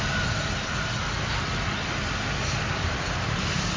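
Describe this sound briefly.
Jet airliner's engines running on the runway a distance away: a steady low rumble with a faint whine over it.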